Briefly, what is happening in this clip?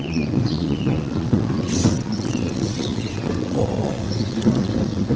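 Wind rumbling on the microphone outdoors, an uneven low noise.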